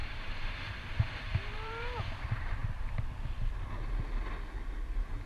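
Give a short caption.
Wind buffeting the microphone of a camera on a moving skier.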